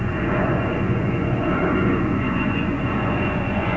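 Twin-engine jet airliner flying overhead: a steady rushing engine noise that swells slightly midway.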